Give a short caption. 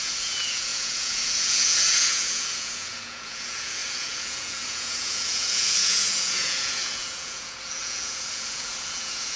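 Small quadcopter's motors and propellers whirring with a high hiss that swells louder several times as it flies past close by.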